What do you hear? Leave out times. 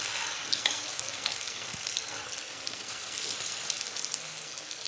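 Onion-and-besan pakoras deep-frying in hot oil in a kadai: a steady sizzle dotted with small pops and crackles.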